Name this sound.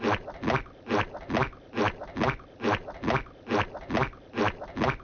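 knocks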